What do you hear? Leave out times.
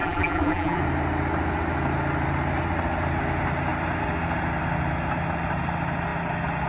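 Heavy bulldozer's diesel engine running with a steady low drone.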